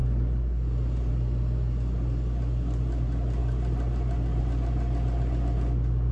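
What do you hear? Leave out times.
Industrial sewing machine running steadily as it stitches fabric, with a constant low motor hum.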